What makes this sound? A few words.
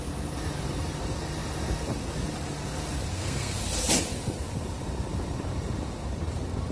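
vehicle engine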